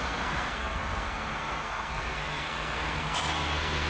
Druskininkai, Lithuania, cable way
Cable way cabins arrining from snow arena to Druskininkai